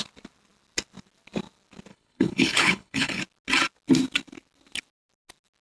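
Fingers scraping and gathering the last rice across a plate while eating by hand. A few soft clicks, then a run of scraping, rustling strokes through the middle.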